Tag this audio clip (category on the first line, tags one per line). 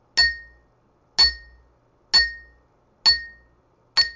Sound effects > Objects / House appliances
foley
glass
single